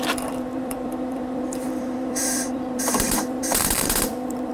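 MIG welder tack-welding rusty car body sheet metal: a brief sputter of the arc a little after three seconds in, then a louder crackling burst of about half a second. The tack takes. A steady low hum runs underneath.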